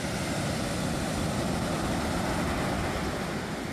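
Ocean surf breaking on a sand beach: a steady low rushing rumble that swells a little about two seconds in and eases near the end.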